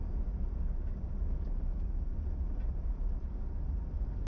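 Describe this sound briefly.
Inside a pickup truck's cab while driving: a steady low rumble of engine and tyres, with the engine note swelling a few times.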